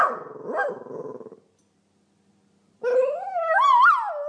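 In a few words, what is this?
dog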